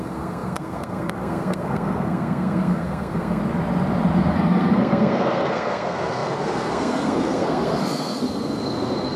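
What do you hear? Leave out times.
Twin-engine jet airliner on final approach passing low overhead.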